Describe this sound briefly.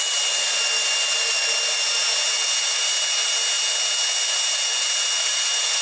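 Power drill motor whining steadily as a freshly sharpened 5/32-inch bit drills dry, with no cutting oil, into quarter-inch steel plate.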